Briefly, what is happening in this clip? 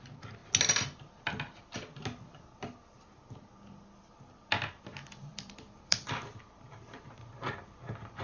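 Plastic K'nex rods and connectors clicking as they are snapped together by hand: irregular sharp clicks and light rattles, with a few louder snaps.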